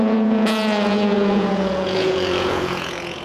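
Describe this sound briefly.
Car engine accelerating as it drives past on the street, its pitch sliding down as it goes by.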